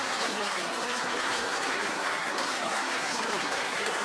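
A large audience of students clapping steadily in applause, filling a big hall.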